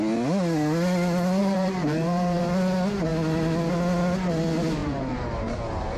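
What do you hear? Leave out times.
Suzuki RM 125 two-stroke single-cylinder motocross bike engine revving hard. Its pitch climbs and drops again and again as the throttle is opened and closed.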